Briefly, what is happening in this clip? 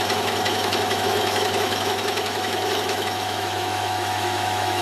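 Milling machine spindle running with a freshly reground end mill taking a light climb-milling cut in aluminium.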